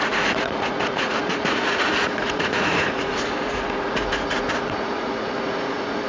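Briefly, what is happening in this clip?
Rustling and scratching with scattered light clicks and taps, from performers handling their protective coveralls and plastic hair caps, over a faint steady hum.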